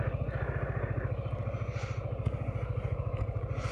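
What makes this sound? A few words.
scooter engine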